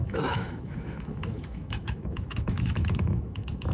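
Plastic exercise wheels rolling back and forth on a wooden floor, a low rumble broken by many light clicks and rattles. About half a second in, a single strained exhale falls in pitch.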